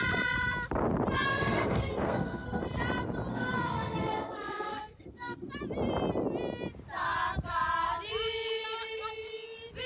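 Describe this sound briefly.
A group of children singing together, unaccompanied, in long held notes.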